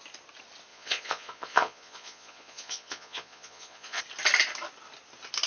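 Scattered light clicks and rustles of hands handling a small mousetrap car built from wooden barbecue skewers with CD wheels, with a longer, louder rustle about four seconds in.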